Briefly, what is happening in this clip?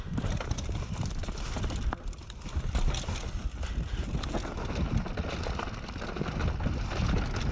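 Downhill mountain bike rattling over rocks and roots on a dirt trail: continuous tyre crunch with dense knocks and clatter from the bike, over a low rumble.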